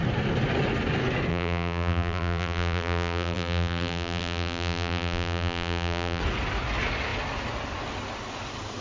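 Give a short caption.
MacNeil car wash tunnel heard from inside the car: brushes and water spray working over the roof and windows in a loud, steady wash.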